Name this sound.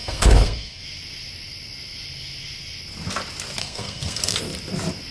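paper box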